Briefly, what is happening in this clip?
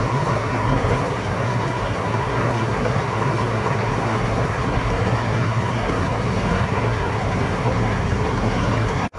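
Engine of a snow-clearing vehicle with a front plough blade, heard from inside the cab, running steadily under load as it drives and clears the snowy road.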